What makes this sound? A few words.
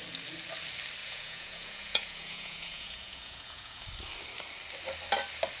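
frying onions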